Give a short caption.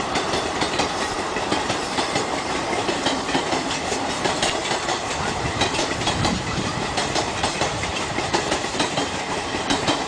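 Passenger coaches of an electric-hauled express train rolling past on a climbing gradient, the wheels clicking steadily over the rail joints.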